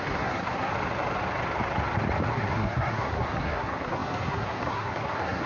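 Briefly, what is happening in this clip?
Lorry engines running nearby, a steady even noise with a few faint knocks.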